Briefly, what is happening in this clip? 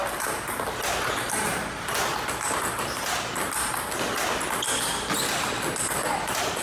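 Table tennis rallies: celluloid-style plastic balls clicking off paddles and table tops in quick, irregular succession, with people talking in the background.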